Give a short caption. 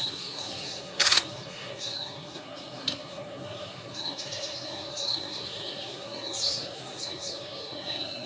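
Azure-winged magpies giving short chirping calls at intervals.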